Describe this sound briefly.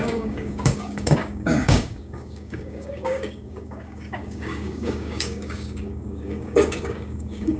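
Scattered sharp knocks and clicks from movement and handling in a small tiled room.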